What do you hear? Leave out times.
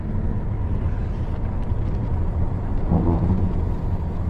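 Steady road and engine noise of a 2016 Ford Escape driving fast, heard from inside the cabin.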